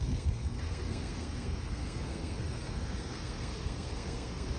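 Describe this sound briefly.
Garden hose spray nozzle hissing as it sprays water over potted plants, under heavy wind rumble buffeting the microphone.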